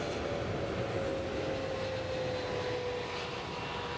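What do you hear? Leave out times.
Airliner's jet engines running loud and steady.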